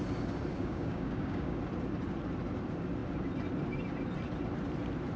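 Diesel freight locomotive running along the line, heard from inside its cab: a steady, mostly low noise of the engine and the wheels on the rails.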